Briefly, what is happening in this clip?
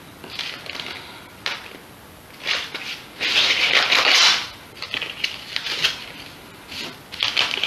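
Squares of baking paper rustling and crinkling as they are picked up and handled, in short irregular bursts.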